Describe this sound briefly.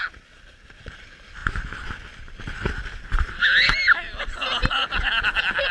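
Plastic sled sliding downhill over snow: a steady scraping hiss broken by frequent bumps and knocks.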